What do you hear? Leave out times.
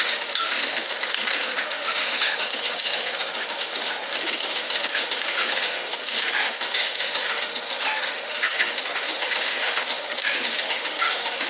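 Cashew-shelling machine running, its spring-loaded cutter blades on chain-driven rollers splitting raw cashew shells in a steady, dense clatter of rapid clicks and knocks.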